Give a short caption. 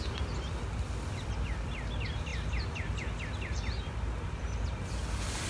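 Outdoor ambience: a steady low rumble.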